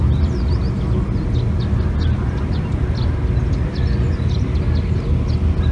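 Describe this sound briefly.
Outdoor ambience by a pond: a steady low rumble with many short, high chirps of small birds scattered throughout.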